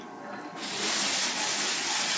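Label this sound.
plastic bag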